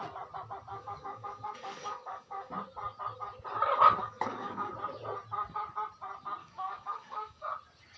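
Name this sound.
chicken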